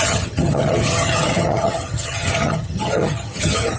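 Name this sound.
spatula stirring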